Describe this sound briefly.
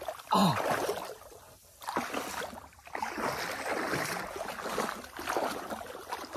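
Shallow creek water sloshing and splashing around a person wading through it, in quick irregular splashes.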